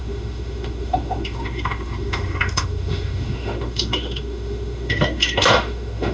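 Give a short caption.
Hot jam being ladled through a plastic canning funnel into a glass mason jar: small scrapes and clinks of the ladle against the pot, funnel and jar, with the jam dripping and pouring.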